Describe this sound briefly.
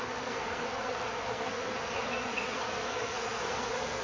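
Steady buzzing of a large mass of honey bees feeding at open sugar-water bucket feeders.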